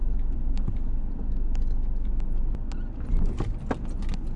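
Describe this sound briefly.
Suzuki Vitara driving over a rutted dirt track, heard from inside the cabin: a steady low engine and road rumble, with frequent sharp clicks and knocks as the cabin rattles over the bumps.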